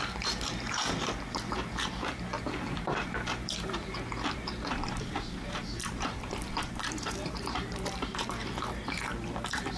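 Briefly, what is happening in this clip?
Close-up chewing of tender deep-fried chicken leg meat, with many small wet mouth clicks.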